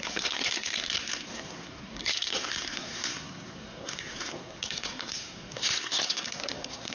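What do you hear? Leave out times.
Shiny plastic LEGO minifigure blind bag crinkling in the hands and being torn open, with small plastic minifigure parts clicking against each other and the table.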